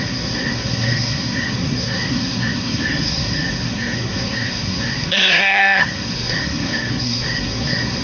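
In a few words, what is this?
insects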